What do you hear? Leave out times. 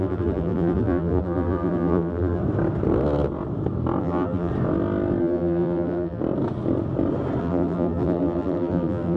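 Many motorcycle engines running together in a large slow-moving group, idling and being blipped, their pitch repeatedly rising and falling.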